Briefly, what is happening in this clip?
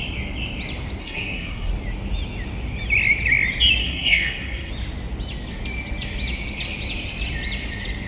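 Small birds chirping in quick runs of high notes.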